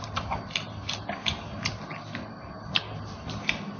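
Close-up eating sounds of roast duck being chewed and gnawed off the bone: an irregular run of sharp mouth clicks and smacks, two to four a second, with the loudest about two and a half seconds in.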